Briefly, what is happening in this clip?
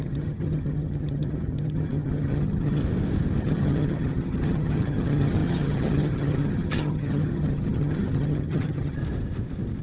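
Wind buffeting the microphone with low rumble from tyres running over a rough dirt track at speed.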